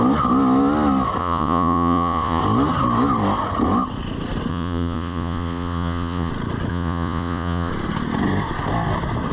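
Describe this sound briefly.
Two-stroke dirt bike engine, a fuel-injected 2020 TM EN300 TPI, being ridden on a trail.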